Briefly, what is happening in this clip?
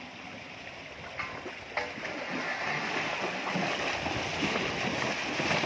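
Desi cows wading out of a shallow concrete bathing pool, water splashing around their legs.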